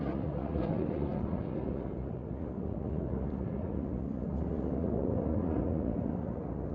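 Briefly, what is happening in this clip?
Jet noise from KAI T-50B aerobatic jets flying overhead.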